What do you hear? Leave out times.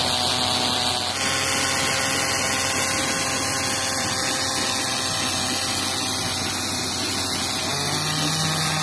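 Small DC motor running steadily with a whine, driving a belt-driven miniature water pump, with the pumped water splashing out of the outlet pipe. The tone shifts abruptly a few times.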